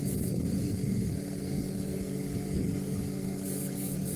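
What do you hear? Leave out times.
Steady low electric hum of a running air compressor, with short bursts of faint high hiss from a gravity-feed paint spray gun, on and off.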